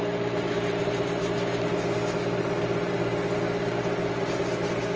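Electric motor of a shoe repair finishing machine running with a steady hum, with faint rapid ticking high up through parts of it.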